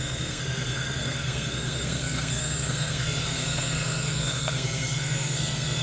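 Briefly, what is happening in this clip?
Syma S39H XL toy RC helicopter in flight: a steady rotor hum under a high electric-motor whine that wavers in pitch as it manoeuvres.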